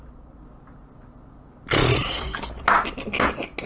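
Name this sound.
hand clapping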